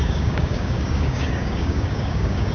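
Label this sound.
ambient noise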